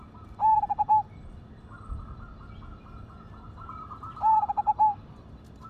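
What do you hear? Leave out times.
Zebra dove (perkutut) cooing.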